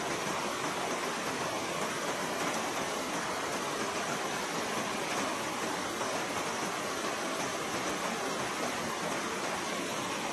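River water rushing, a steady even roar of flowing water.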